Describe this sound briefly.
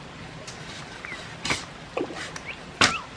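Hard knocks of bamboo being handled and tapped into place.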